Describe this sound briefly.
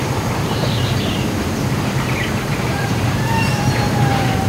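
Chickens and a rooster calling several times, with small birds chirping, over a steady low hum of outdoor background noise.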